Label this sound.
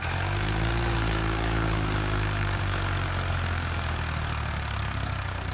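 animal calls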